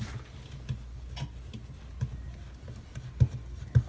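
Light, irregular clicks and knocks of cast-iron waffle-iron parts being handled and set down on a towel, with two louder knocks near the end.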